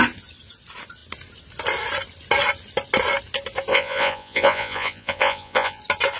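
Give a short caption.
A pot of broth bubbling over a wood fire.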